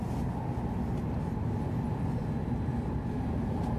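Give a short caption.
Cabin noise inside a Hokuriku Shinkansen E7/W7-series train running at speed: a steady low rumble of wheels on rail and running gear, with a faint high steady whine above it.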